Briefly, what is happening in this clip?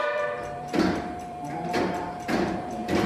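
Sawmill log carriage machinery turning a large log.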